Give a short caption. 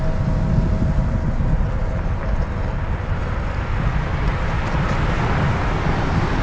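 Longboard wheels rolling over asphalt: a steady, loud rumble from the road surface, mixed with wind on the microphone as the board cruises along.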